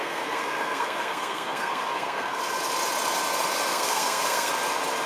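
DB class 218 diesel-hydraulic locomotive running steadily while it stands at the platform, its engine noise carrying several high whining tones. A hiss comes in about halfway through.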